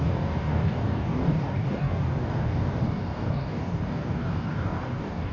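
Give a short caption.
Modern low-floor tram passing slowly close by, giving a steady low rumble from its running gear.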